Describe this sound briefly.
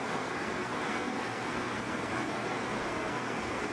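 A DMC Unisand 2000 wide-belt sander running with a cabinet door panel on its feed belt: a loud, steady rushing noise among other woodshop machinery.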